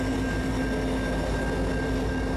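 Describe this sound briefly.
Freight cars (autoracks and loaded gondolas) rolling past at speed.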